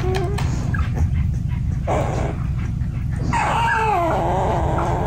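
Young American bully puppies, under three weeks old, whimpering: a few short squeaks, then about three and a half seconds in one long wavering whine lasting about two seconds.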